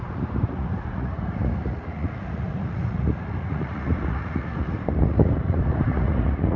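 Airliner engines running steadily with a broad rush. Gusts of wind buffet the phone's microphone in the last couple of seconds.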